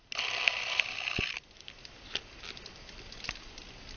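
Wood campfire crackling, with scattered sharp pops. A louder rustling hiss runs from just after the start to about one and a half seconds in.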